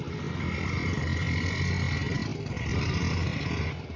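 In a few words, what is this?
motorcycle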